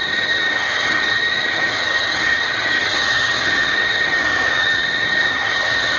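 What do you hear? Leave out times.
Electric rotary polisher with a bonnet pad buffing car clear coat.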